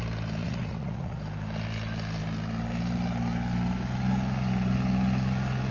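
Modified stunt tractor's diesel engine running hard as it rides a wheelie on its rear wheels, a steady low drone that rises slightly in pitch and loudness about two and a half seconds in.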